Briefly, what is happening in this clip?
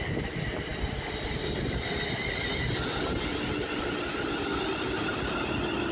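Train running through the station.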